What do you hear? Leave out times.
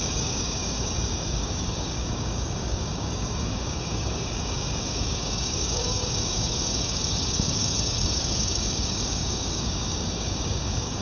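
Outdoor insect chorus: a steady high-pitched buzzing drone that slowly swells and eases.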